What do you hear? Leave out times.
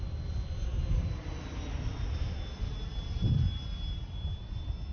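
Whine of the 80mm electric ducted fan of a Freewing A-4 Skyhawk RC jet making a flyby.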